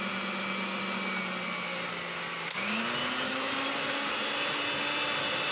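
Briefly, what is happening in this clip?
Electric mixer running with its beaters whipping butter in a glass bowl for buttercream.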